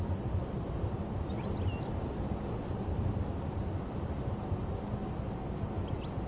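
Steady low road and engine rumble heard inside a moving car's cabin. Faint, short high chirps come about one and a half seconds in and again near the end.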